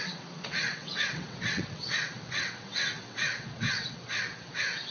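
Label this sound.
crow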